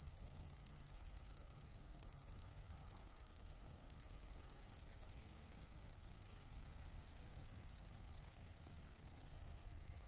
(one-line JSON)
{"title": "brandenburg/havel, kirchmöser, nordring: garden - the city, the country & me: crickets", "date": "2014-08-04 00:53:00", "description": "crickets, upcoming wind, frogs in the distance\nthe city, the country & me: august 4, 2014", "latitude": "52.39", "longitude": "12.44", "altitude": "29", "timezone": "Europe/Berlin"}